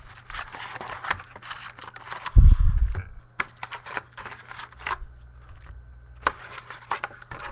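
Foil trading-card packs crinkling and a cardboard box rustling as the packs are lifted out by hand, with a loud low thump about two and a half seconds in.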